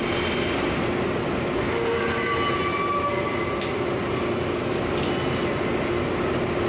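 R142A subway car standing in a station with its doors open: a steady hum from the car's equipment over general station noise, with a single sharp click about three and a half seconds in.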